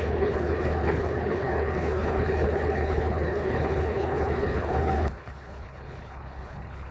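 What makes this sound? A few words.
skid steer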